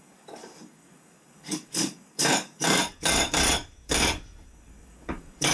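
A Cornwell pneumatic air chisel fired in about eight short bursts, starting about two seconds in, hammering a jet ski's drive coupler loose from the engine's crankshaft.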